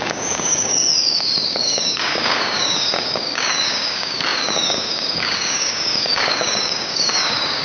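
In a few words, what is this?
firework cake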